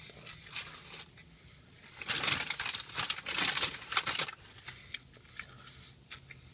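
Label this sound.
food wrapper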